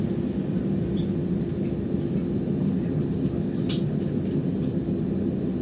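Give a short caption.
Airliner cabin noise: the jet engines running steadily with a low hum and a few steady tones, with the aircraft held before the takeoff roll.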